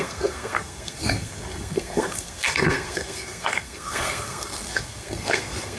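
Close-miked chewing of soft cream-filled cube bread: irregular mouth smacks and clicks, loudest in a cluster a little before halfway through.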